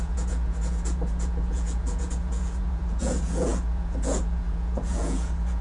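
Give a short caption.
A pen writing on a large sheet of paper on a wall: many short scratchy strokes.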